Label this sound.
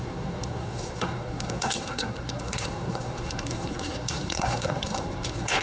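hand tools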